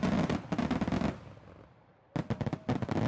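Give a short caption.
Loud professional fireworks finale.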